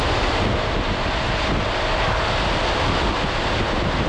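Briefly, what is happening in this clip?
Wind buffeting the microphone of a Honda ADV 350 scooter riding along at a steady speed, with its single-cylinder engine droning evenly underneath.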